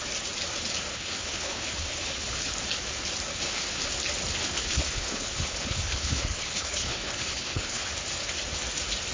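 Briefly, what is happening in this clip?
Steady thunderstorm rain falling on surfaces.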